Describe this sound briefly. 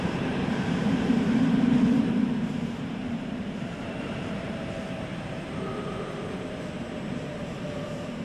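Tokyo Metro 9000 series subway train with Toshiba IGBT inverter drive, running fairly fast through a tunnel and heard from inside the car: a continuous rumble of wheels on rails.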